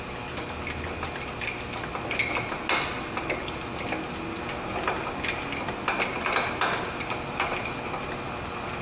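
Irregular small metallic clicks and taps as a bolt is threaded by hand into the belt tensioner's mount. The loudest click comes about three seconds in, and a quicker run of clicks follows past the middle.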